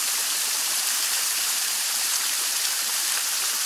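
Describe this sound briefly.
Henri Studio three-tier Renaissance fountain running, water spilling over each tier and splashing down into its Grando basin. A steady, even splashing with no change.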